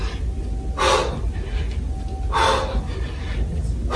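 A woman's hard breathing from exertion: three short, sharp exhales about a second and a half apart, one with each squat and knee lift.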